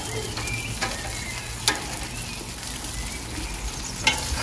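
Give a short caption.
Sausages and burgers sizzling on a gas barbecue grill, with a few sharp clicks as the food is worked with a utensil.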